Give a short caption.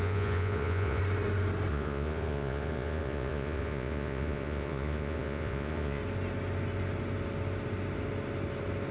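A charter fishing boat's inboard engine running steadily under way, a constant drone with the rush of the wake along the hull. The level drops briefly a few times.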